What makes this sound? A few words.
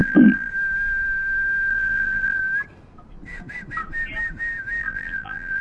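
whistle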